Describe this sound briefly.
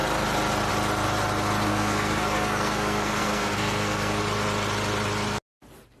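Riding lawn mower's engine running steadily.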